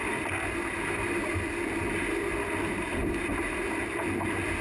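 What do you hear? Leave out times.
Wind and water rushing aboard a sailboat heeled hard and moving fast: wind buffeting the camera microphone and water streaming past the hull and spraying over the deck, in uneven gusts.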